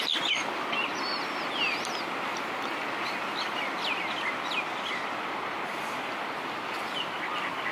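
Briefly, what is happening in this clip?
Birds chirping.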